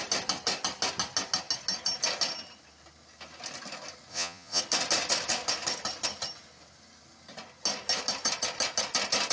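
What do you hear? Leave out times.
Hydraulic rock breaker on a Volvo tracked excavator hammering a boulder.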